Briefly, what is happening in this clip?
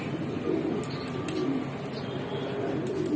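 A flock of domestic pigeons cooing, several birds at once, their coos overlapping without a break.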